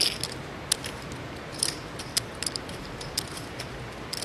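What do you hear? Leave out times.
Poker chips being handled at the table, making faint, irregular clicks, a few in quick clusters.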